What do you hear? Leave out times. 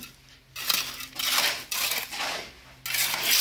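Steel masonry trowel scraping and patting wet concrete, spreading it into wooden stair forms in many short, irregular strokes.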